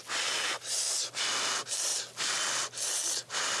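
A man blowing hard and repeatedly on a chopstick-load of hot ramen noodles to cool them: about seven breathy puffs, nearly two a second.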